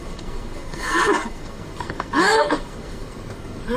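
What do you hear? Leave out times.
A woman's short wordless vocal sounds made with her mouth full while eating.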